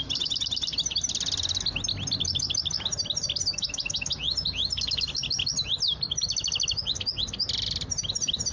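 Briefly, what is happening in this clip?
A small songbird singing continuously in fast, high, trilled phrases, broken by a few brief pauses.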